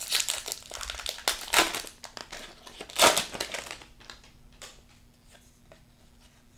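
Trading-card pack wrapper crinkling and tearing in three bursts, the loudest about three seconds in, followed by faint ticks of cards being handled.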